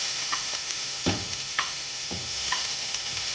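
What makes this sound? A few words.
frying food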